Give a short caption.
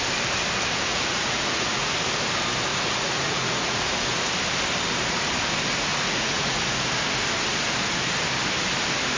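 Steady heavy rain falling, a dense even hiss.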